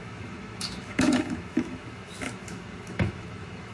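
Short, sharp scratchy rustles and clicks from fingers digging through a crocheted faux loc to find the braid beneath, about six in all, the loudest about a second in.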